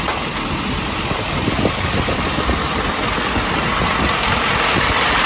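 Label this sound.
diesel engine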